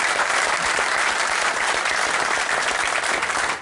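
Studio audience applauding, a dense steady clapping that dies away near the end.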